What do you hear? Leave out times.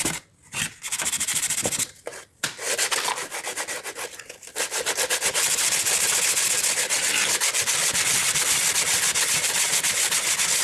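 Hand sanding of old weathered wood with sandpaper.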